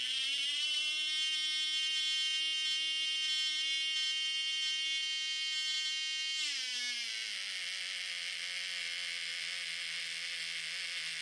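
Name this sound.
model engine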